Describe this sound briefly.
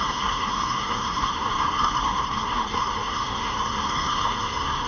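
ATV engine running steadily while riding along at an even pace.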